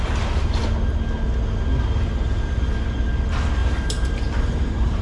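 A steady low engine rumble with a constant hum, with a few light clicks and knocks between about three and a half and four and a half seconds in.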